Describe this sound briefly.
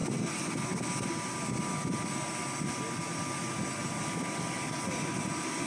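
Sikorsky MH-60 Jayhawk helicopter's turbines running on the ground before take-off, giving a steady whine of several held tones.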